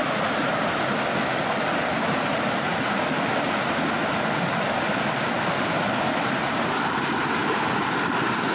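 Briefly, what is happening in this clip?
Small woodland stream running over rocks.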